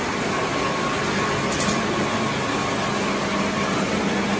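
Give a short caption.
Automatic glue-lamination napkin tissue production line running.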